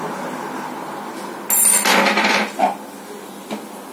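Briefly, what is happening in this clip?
Steel parts of an adjustable plate-loaded kettlebell clinking as it is taken apart.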